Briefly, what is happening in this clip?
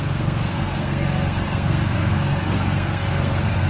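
A motor running steadily with a low, even hum, over a constant background hiss.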